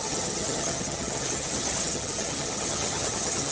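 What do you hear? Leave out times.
Steam train hauled by two BR Standard Class 9F locomotives running at speed, heard from a carriage window as a steady rush of wheel and running noise.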